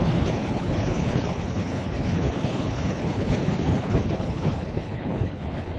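Steady wind buffeting the camera's microphone, a low rumbling rush, with small waves lapping on choppy water.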